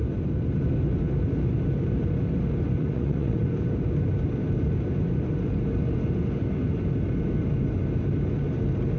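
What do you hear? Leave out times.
Jet airliner cabin noise on final approach: a steady, loud rush of engine and airflow heard from inside the cabin beside the wing-mounted engine, with a faint steady whine above it.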